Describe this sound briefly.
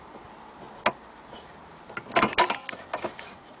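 Metal clicks and knocks from handling a portable Columbia gramophone's winding crank and chrome soundbox.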